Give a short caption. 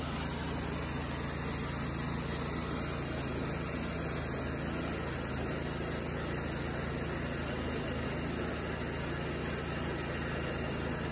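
Cook's Saw MP-32 bandsaw mill running steadily, its engine driving the band blade as it saws along a log.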